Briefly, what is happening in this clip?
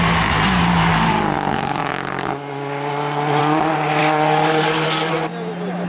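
Renault Clio rally car driven hard through a tarmac rally stage, heard over several passes. The engine note climbs again and again through the gears, dropping at each shift, with tyre noise.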